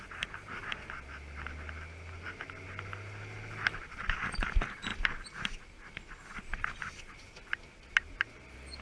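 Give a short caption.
Truck engine running, heard inside the cab: a steady low drone that steps up in pitch a couple of times.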